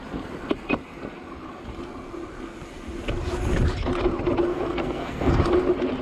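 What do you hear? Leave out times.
Trek Slash mountain bike rolling over a dirt trail: tyres on dirt and roots, with the chain and frame rattling and knocking.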